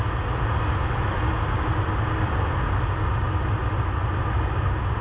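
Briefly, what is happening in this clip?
Air Tractor 502XP's turboprop engine and propeller droning steadily in flight, heard from inside the cockpit.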